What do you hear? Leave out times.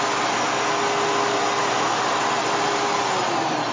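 Plunge router running steadily with a hissing, vacuum-like sound.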